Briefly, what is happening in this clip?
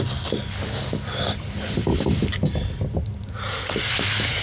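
Scattered knocks, clothing rustles and shuffling of a person moving about and sitting down in a chair, over a steady low hum.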